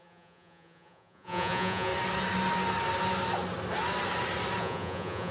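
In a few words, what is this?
sander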